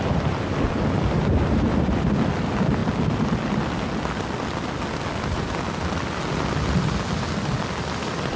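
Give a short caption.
Heavy rain pouring during a thunderstorm.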